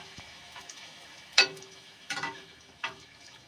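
A bhatura deep-frying in hot oil in a kadhai while a metal spoon splashes oil over it. A low frying hiss is broken by several sharp splashes and clinks, the loudest about one and a half seconds in.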